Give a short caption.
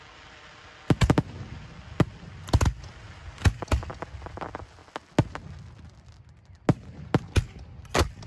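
Professional aerial display shells launching from racks of mortar tubes at close range: a rapid, irregular run of sharp bangs, some single and some in quick clusters, with a hissing crackle between them.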